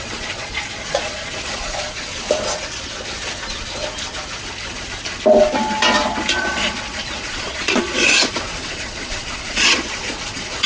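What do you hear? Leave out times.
A long metal slotted skimmer scraping and knocking against a large metal cooking pot as rice is turned in it, several knocks ringing briefly. A quiet background first.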